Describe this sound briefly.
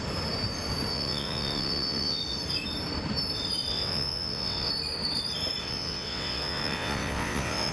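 Twin ALCo WDG-3A diesel locomotives hauling a passenger train past at speed.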